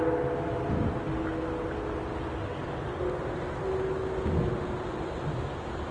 New Years Eve in Tsuji, Rittō-shi, Shiga-ken, Japan - New Year 2018 Temple Bells and Fireworks
New Year's eve recording in a field in Japan. We can hear temple bells, traffic, trains, and other sounds. At midnight nearby fireworks and a neighbor's firecracker announce the new year. Recorded with an Audio-Technica BP4025 stereo microphone and a Tascam DR-70D recorder mounted on a tripod.